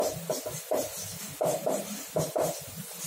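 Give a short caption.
Marker pen writing on a whiteboard: a quick, irregular run of short, faint strokes as letters are written.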